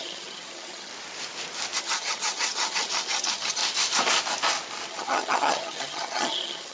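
Kitchen knife sawing back and forth through raw chicken breast on a cutting board, making a quick run of rasping strokes at about five or six a second from about a second in. A few slower, louder strokes follow, then a short pause, and more strokes near the end.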